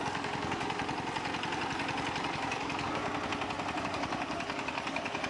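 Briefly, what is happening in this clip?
A small engine running steadily with a fast, even chugging.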